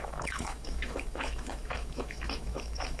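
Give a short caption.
Close-miked eating of crisp, batter-fried snacks: crunchy bites and chewing, with several louder crunches spread through.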